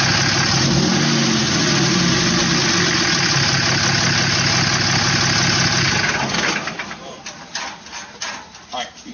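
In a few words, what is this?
diesel engine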